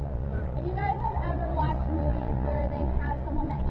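A woman talking, over a steady low rumble.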